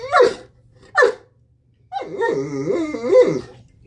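Cane Corso dogs vocalizing: short sharp barks in the first second and a half, then a longer wavering growl lasting about a second and a half.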